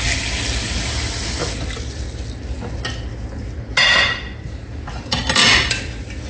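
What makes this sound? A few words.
faucet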